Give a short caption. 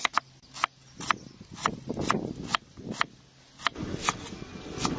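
Large kitchen knife chopping onion, spring onions and red chillies on a wooden chopping board.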